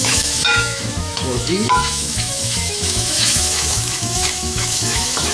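A hand-twisted pepper mill grinding black pepper, with sharp crunching clicks at uneven intervals. Under it, guanciale sizzles steadily as it fries in a pan.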